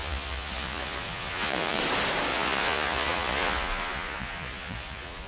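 Ocean surf washing and rushing, swelling to a peak in the middle and easing off toward the end.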